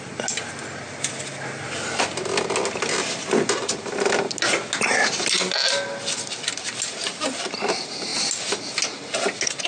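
Irregular metallic clicks and clinks of a socket wrench working on the alternator's lower mounting bolt as it is undone.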